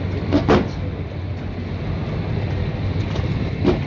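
Fireworks shells bursting: two booms in quick succession about half a second in and another near the end, over a steady low rumble.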